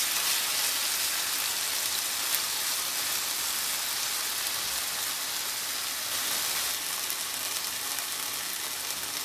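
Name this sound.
frying pan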